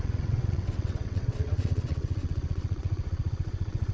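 Motorbike engine running at a steady cruising speed while being ridden, an even, rapid low throb.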